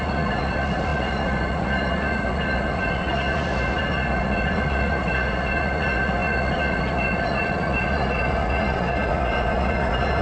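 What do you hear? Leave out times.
EMD SD70M-2 diesel-electric locomotive of a CN freight train approaching at walking pace, its engine running and growing steadily louder as it draws near. Steady high-pitched tones ring over the engine throughout.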